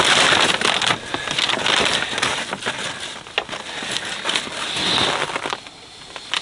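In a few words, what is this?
tent fabric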